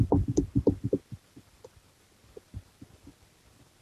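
A brief, faint chuckle heard over a video call: a quick run of soft breathy pulses in the first second or so, then a couple of faint ticks.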